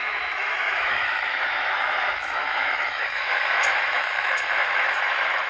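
Weather alert radio's speaker giving out a steady, loud static hiss.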